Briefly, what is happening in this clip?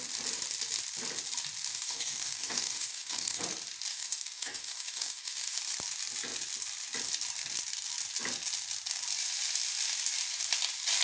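Tempering of mustard seeds, dal and curry leaves sizzling in hot oil in a non-stick kadhai while a spatula stirs and scrapes it, with frequent short scraping strokes over a steady sizzle. Part way through, boiled rice has gone into the pan and is stirred through the tempering.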